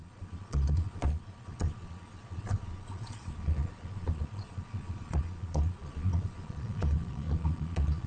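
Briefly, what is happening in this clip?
Computer keyboard being typed on: irregular key clicks, singly and in short quick runs, over a low steady hum.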